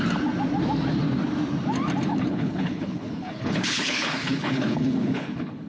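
Mack Rides steel wild mouse coaster car running along its track, a steady rumble of wheels on the steel rails with clicks and rattles, and a burst of hiss about three and a half seconds in.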